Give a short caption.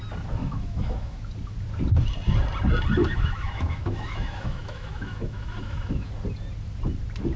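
Steady low rumble of wind and water around a small sea-fishing boat.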